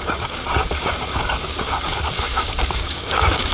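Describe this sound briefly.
Mountain bike ridden downhill on a rough dirt trail: continuous clattering and rattling of the bike over bumps with a rushing noise underneath.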